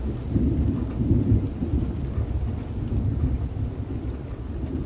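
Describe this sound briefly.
Thunder rumbling low over steady rain.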